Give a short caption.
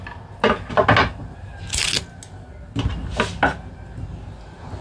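Kitchen knife chopping vegetables on a wooden cutting board.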